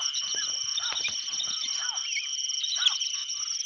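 Birds giving short arching calls, about two a second, over a steady high-pitched night insect chorus that trills rapidly.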